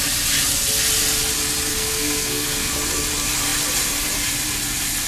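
Steady sizzling on a flat-top steel griddle where tortillas are heating: an even, high hiss.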